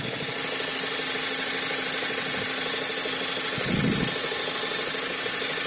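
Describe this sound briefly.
Skoda Superb II's 1.8 TSI (CDAA) turbocharged four-cylinder petrol engine idling, heard close up at the alternator and accessory belt as a steady hum with a held whine over a constant hiss. A few dull thumps come in briefly. The owner calls it a strange sound whose cause he has not found.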